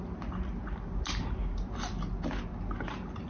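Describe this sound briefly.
A person chewing and eating beef steak close to the microphone: a continuous run of soft mouth clicks and smacks, with a few sharper clicks.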